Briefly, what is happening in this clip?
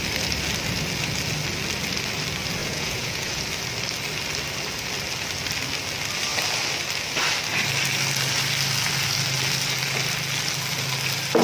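Meat and bell pepper strips sizzling steadily in a non-stick frying pan.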